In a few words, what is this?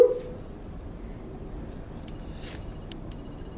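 dog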